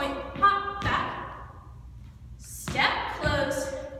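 Irish dance soft shoes landing on a studio floor as a dancer steps and jumps through a reel: a few dull thuds, with a woman's voice calling the steps over them.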